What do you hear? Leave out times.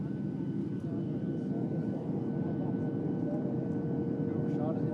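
Cabin noise inside a Southwest Airlines Boeing 737 on its descent: a steady rush of airflow and jet engine noise with a steady whine.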